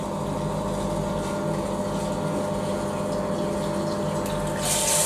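Two stainless-steel submersible drainage pumps running steadily with a constant hum, pumping the last shallow water out of a flood-testing tank. About four and a half seconds in, a loud hiss joins the pump hum.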